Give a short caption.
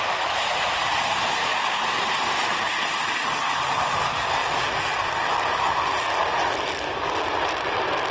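Four F/A-18 Super Hornets' GE F414 turbofan engines at takeoff power: a loud, steady jet roar as the formation lifts off and climbs away.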